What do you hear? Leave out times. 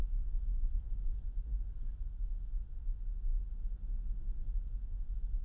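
A vehicle driving slowly on a gravel road, heard from inside the cabin: a steady low rumble of tyres and engine.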